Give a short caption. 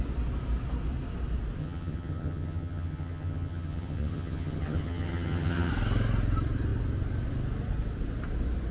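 Steady rumble of busy city road traffic.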